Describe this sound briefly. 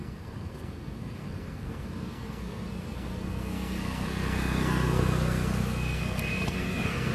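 A motor vehicle passing by.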